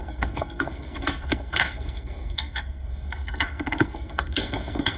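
Light metallic clicks and clinks from a snowmobile primary clutch being handled as a weight pin is worked loose. The sharpest clicks come near two seconds and about four and a half seconds in.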